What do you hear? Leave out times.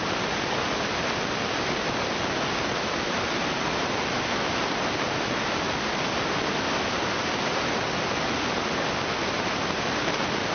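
A steady, even hiss with no bangs, pops or other events in it.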